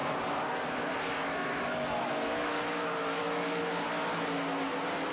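Several dirt late model stock cars running around the track at race speed, their engines blending into one steady drone. The individual engine notes slowly rise and fall as the cars pass and go through the turns.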